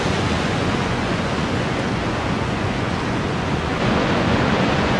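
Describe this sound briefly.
Large ocean surf breaking, a steady wash of waves with no distinct single crash standing out.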